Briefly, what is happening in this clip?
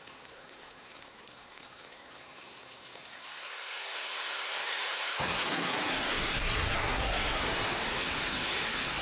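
Sleet and snow pattering steadily in a storm, with low rumbles of thunder.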